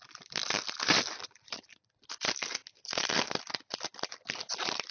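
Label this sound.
card pack wrapper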